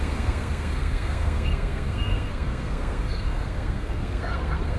Sec., Zhongshan N. Rd., Zhongshan Dist. - in the Park
in the Park, Binaural recordings, Zoom H4n+ Soundman OKM II
6 February, ~13:00